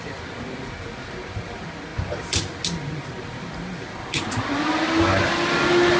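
Four sharp clicks in two pairs as the circuit breakers on a portable power distribution box are snapped on. After the second pair, the IBM Blue Gene/P's cooling fans spin up: a whir with a steady hum that grows louder, the machine powering on.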